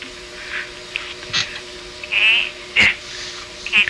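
Telephone call audio during a pause in the conversation: a steady low hum on the line, with a few brief faint voice sounds and a sharp click about three seconds in.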